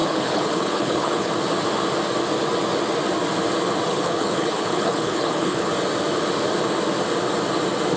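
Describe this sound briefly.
A large blowtorch firing a jet of flame, a loud, even rush.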